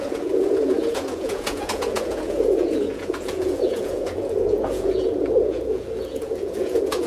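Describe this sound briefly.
A flock of domestic tumbler pigeons cooing without pause, many low coos overlapping, with occasional sharp clicks.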